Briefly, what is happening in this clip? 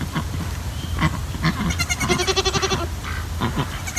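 Goats, a doe and her newborn kid, calling faintly.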